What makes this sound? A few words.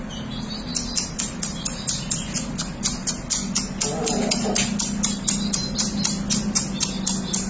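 rooster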